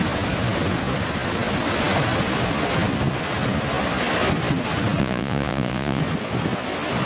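Whitewater rapids rushing loudly and steadily over and between granite boulders in a mountain river.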